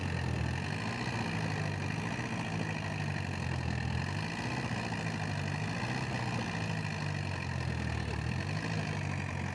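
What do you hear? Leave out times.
Two diesel tractor engines, a Sonalika DI 60 and a Swaraj 855, running steadily under load as they strain against each other on a chain. Their low engine notes waver slowly and regularly up and down against each other.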